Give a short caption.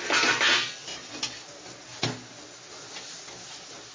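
Steel spatula clinking and scraping against an iron tawa as a toasted sandwich is lifted and turned over.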